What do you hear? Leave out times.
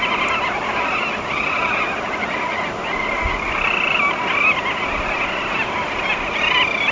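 A dense chorus of many birds calling at once, short overlapping honking calls layered over one another without a break, like a large flock or colony.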